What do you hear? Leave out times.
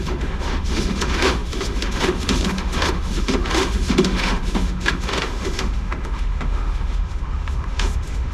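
Four-jaw lathe chuck being set up by hand with a T-handle chuck key.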